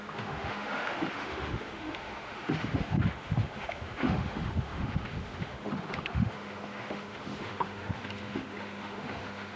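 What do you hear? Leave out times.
Outdoor ambience on the water: wind on the microphone and water noise, with faint, indistinct voices.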